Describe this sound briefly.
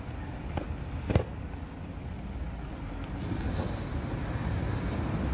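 Burning lithium-ion battery pack of a personal mobility device in thermal runaway.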